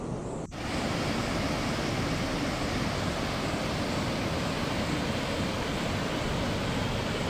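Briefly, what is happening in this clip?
Rushing water.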